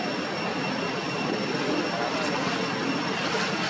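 Steady outdoor background noise: a continuous rushing hum with a few constant high-pitched tones held above it.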